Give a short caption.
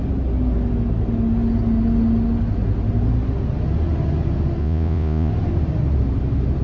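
Scania N230UD double-decker bus's diesel engine and driveline heard from inside the bus as it drives at speed. It pulls steadily, and its note dips and climbs again several times.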